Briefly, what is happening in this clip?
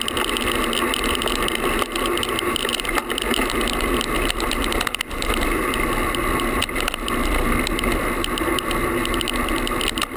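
Vibrating noise from a GoPro camera tied to a road bike's handlebars with a shoelace, shaking and rattling against the bars as the bike is ridden: a steady buzz with frequent short clicks.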